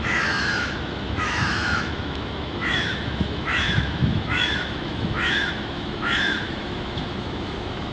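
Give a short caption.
A bird calling.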